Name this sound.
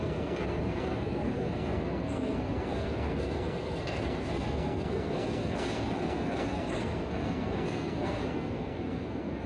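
subway train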